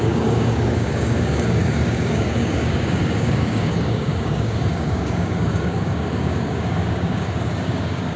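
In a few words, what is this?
freight train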